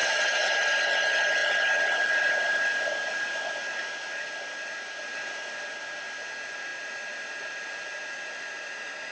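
Handheld craft heat gun blowing hot air onto a shrink-plastic piece, a steady rush of air with a steady high motor whine. It gets noticeably quieter a few seconds in, then holds steady.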